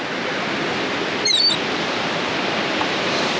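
Steady wash of ocean surf and wind, with one short, high-pitched seagull call about a second in.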